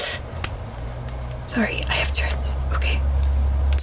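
A woman's breathy, whispered vocal sounds during a Tourette's tic: a short hiss right at the start and a brief soft murmur about two seconds in, over a low steady hum.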